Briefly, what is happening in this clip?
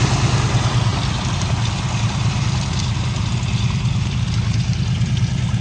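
An engine runs steadily at a constant pitch while thick mud slurry gushes and splatters from the outlet of a suction dredge's discharge hose.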